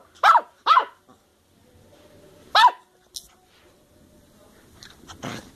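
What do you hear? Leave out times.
Ten-week-old Bedlington terrier puppy barking in play.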